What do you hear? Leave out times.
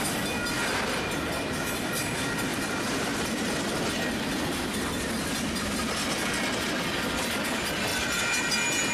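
Union Pacific freight train of autorack cars rolling past close by: a steady, loud din of steel wheels on the rails with clatter from the cars.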